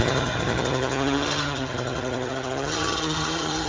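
Two-stroke Yamaha YZ dirt bike engine revving, its pitch rising and falling several times as the bike pulls away.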